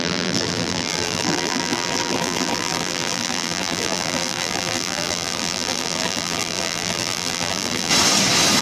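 Bulk ice cubes pouring from an ice vending machine's dispensing chute into a plastic bucket: a steady rattling clatter that fills out about half a second in.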